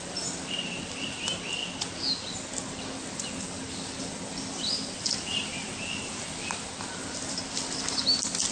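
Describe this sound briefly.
Scattered sharp clicks and crackles from an eastern gray squirrel cracking and chewing bird seed close by.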